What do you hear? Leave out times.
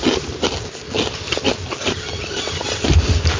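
A person biting and chewing a mouthful of stir-fry close to the microphone: irregular short, sharp mouth and chewing noises.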